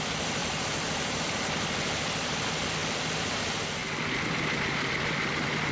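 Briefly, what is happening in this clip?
Band sawmill running steadily, its engine-driven blade cutting lengthwise through a gmelina (white teak) plank.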